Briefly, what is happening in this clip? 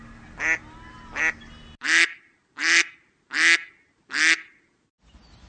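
A run of short, evenly spaced animal calls.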